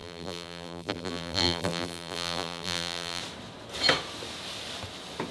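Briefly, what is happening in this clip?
Clothes rustling as garments are pulled from a hard-shell suitcase and shaken out.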